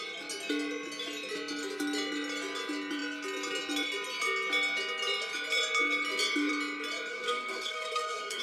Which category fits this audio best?
Sound effects > Animals